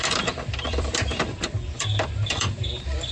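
A hand wrench turning a nut on the rear strut's top mount, giving a string of sharp, irregularly spaced metal clicks over a low rumble.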